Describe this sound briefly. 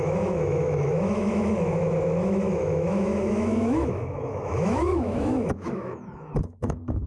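FPV racing quadcopter's brushless motors and propellers whining, heard from the onboard camera.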